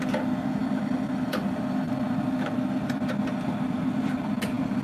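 Domino A-series continuous inkjet printer running with a steady hum, with a few light clicks scattered through it.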